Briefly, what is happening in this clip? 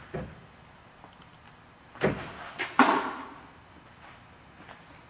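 Baseballs smacking into leather gloves as pitches and return throws are caught, several sharp pops each ringing briefly in a metal-walled building.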